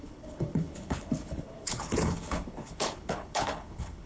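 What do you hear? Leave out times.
Kittens playing with a cardboard box: irregular light scratches, taps and knocks of claws and paws on the cardboard.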